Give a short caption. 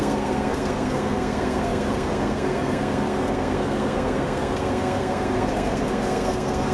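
Steady drone of a vehicle's engine and road noise, heard from inside the moving vehicle.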